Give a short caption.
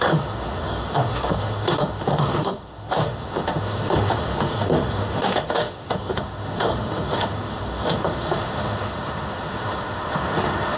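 Irregular metallic clicks and taps of a 13 mm wrench working a bolt on a washing machine's motor bracket as the motor is taken off.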